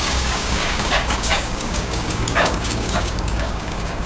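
West Highland terrier barking a few short times, agitated after spotting a cat.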